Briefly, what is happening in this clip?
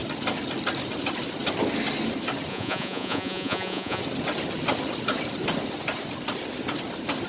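A sugar beet piler running: a steady machinery drone and the rattle of beets tumbling through the hopper and over the rollers.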